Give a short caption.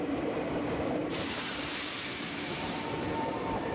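Ex-Tokyo Metro 05 series electric commuter train running past close by, its wheels rumbling steadily on the rails.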